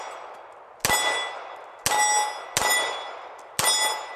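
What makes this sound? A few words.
pistol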